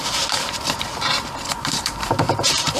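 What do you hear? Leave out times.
Origami paper being folded and creased by hand.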